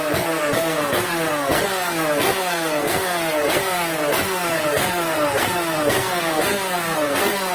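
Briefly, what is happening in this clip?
Race-tuned Yamaha RX-King two-stroke single, bored to 140 cc, revved hard by hand on a stand.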